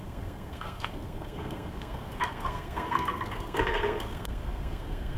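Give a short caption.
Light metallic clinks and knocks as a bent metal chimney pipe is handled and fitted on top of a burning samovar.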